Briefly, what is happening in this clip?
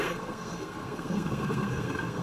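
Scuba diver breathing through a regulator underwater.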